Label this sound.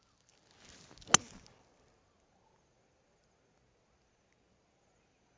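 golf club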